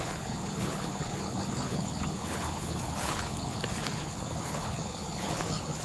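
Outdoor ambience of insects trilling steadily at a high pitch over a low rumble, with a few faint clicks.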